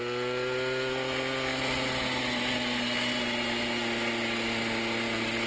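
1957 Puch MS50 moped's fan-cooled two-stroke engine, bored out to 70 cc, running steadily at about 50 km/h in third gear and cooled by its original aluminium fan wheel. Its pitch rises slightly in the first second or so, then holds steady.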